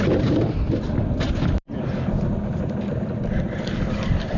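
Boat's outboard motor running steadily under wind buffeting the microphone. The sound cuts out for an instant about two seconds in.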